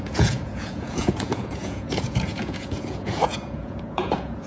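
Cardboard product box handled and opened by hand: paper rubbing and scraping, with one sharp knock about half a second in and a few lighter taps and clicks after.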